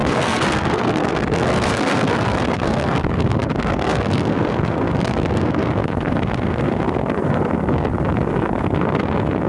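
Steady wind rushing over the microphone of a vehicle moving at highway speed, over the noise of the road and the surrounding traffic.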